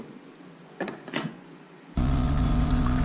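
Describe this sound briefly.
A few clicks and knocks as a cup and capsule are set into a capsule coffee machine.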